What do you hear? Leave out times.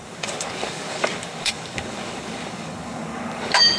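Plastic art markers handled on a wooden desk: scattered sharp clicks and knocks.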